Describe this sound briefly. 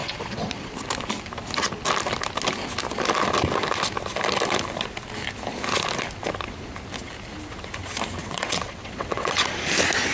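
Two five-week-old Chihuahua puppies eating dry kibble from a plate: an irregular run of small, sharp crunches and clicks.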